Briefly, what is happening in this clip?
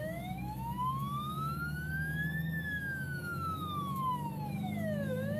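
Emergency vehicle siren in a slow wail.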